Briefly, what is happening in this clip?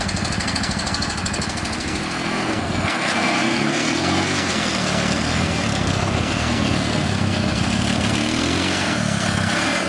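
Small engine of a 1969 Roof Palomino lawn-mower mini jeep running under load as it is driven with the differential locked, its pitch rising and falling again and again as the throttle and speed change.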